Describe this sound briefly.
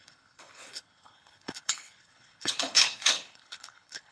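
Metal spoon clinking and scraping against a stainless-steel pot while skimming foam off boiling red lentil soup, over the steady hiss of the boil.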